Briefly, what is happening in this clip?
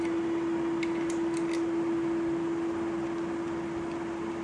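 A steady hum with one constant tone over an even hiss.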